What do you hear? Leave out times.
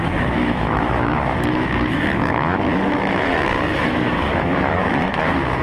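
Suzuki RM-Z450 motocross bike's four-stroke single-cylinder engine at race pace, revving up and down again and again through gear changes and the throttle.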